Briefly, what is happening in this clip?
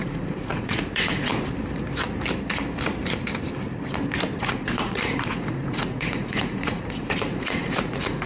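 Tarot deck being shuffled by hand.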